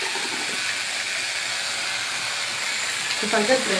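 Steady hiss, with a voice making a short wordless sound near the end.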